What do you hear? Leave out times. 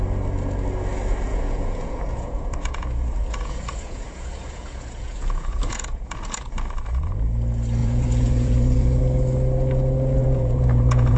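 Car driving along a wet road, heard from inside the cabin: steady engine and tyre noise.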